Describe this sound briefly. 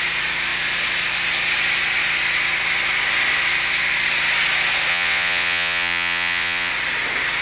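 Pressure washer spraying a brick wall: a steady, loud hiss of high-pressure water with a steady low engine hum underneath.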